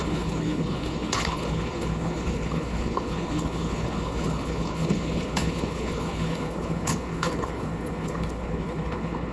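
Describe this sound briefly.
Adobo sauce of vinegar and soy sauce bubbling at a boil in a covered pan as it reduces to thicken, with a few sharp pops or clicks.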